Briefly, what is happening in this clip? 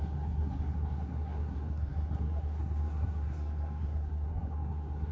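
Engines of a Thames Clipper (Uber Boat) riverboat running steadily: a constant deep drone with a steady higher hum above it.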